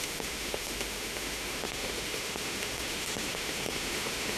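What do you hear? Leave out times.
Steady rain falling on a surface: an even hiss dotted with individual drops ticking.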